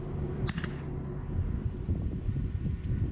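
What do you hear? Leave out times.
Scattered gunfire from blank-firing small arms.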